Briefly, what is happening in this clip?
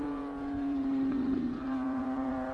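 Kawasaki ZX-6R sportbike's inline-four engine running at speed on a winding road, its pitch rising and falling as the throttle is rolled on and off through the curves.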